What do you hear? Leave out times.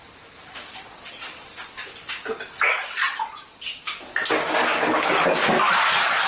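Bath water sloshing as a person moves her arms through a full tub, stirring in a fizzing bath additive.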